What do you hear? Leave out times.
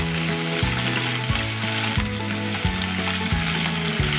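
Bacon sizzling steadily in a hot nonstick frying pan with no oil added, the bacon frying in its own rendering fat. Metal tongs now and then move and turn the slices, with a few light clicks against the pan.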